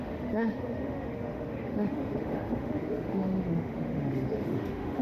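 Indistinct voices murmuring over a steady low rumble, with one short spoken word about half a second in.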